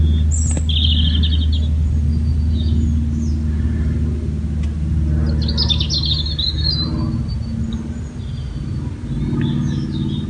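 Birds chirping, once about half a second in and again around five and a half seconds in, over a steady low background hum.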